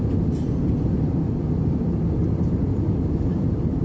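Steady, deep rumble of a jet airliner's cabin in flight: engine and airflow noise heard from a window seat.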